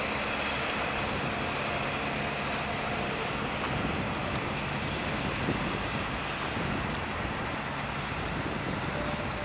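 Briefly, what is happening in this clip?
Steady rumble and hum of electric passenger trains moving through a station.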